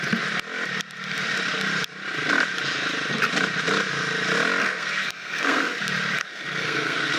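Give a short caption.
Husqvarna FX 350's four-stroke single-cylinder dirt bike engine being ridden hard off-road, the throttle opened and chopped again and again so the sound keeps dropping off and surging back.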